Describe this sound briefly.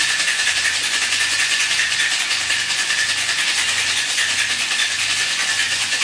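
Ice rattling hard in a metal cocktail shaker shaken by hand in a fast, even rhythm. This is a strong shake to work honey through a Brown Derby of whiskey and grapefruit juice.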